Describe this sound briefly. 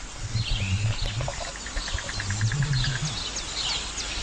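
Outdoor animal chorus.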